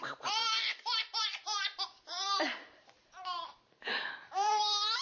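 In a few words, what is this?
baby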